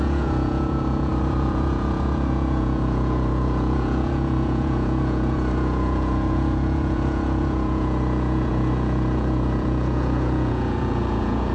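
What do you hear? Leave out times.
2019 Yamaha Kodiak 700 ATV's single-cylinder engine running steadily under way.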